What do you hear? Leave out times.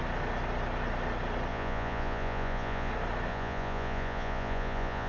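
Renault Magnum 520's six-cylinder common-rail turbo diesel idling steadily, its tone changing character a few times.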